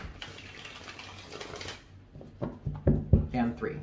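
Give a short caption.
A tarot deck being shuffled.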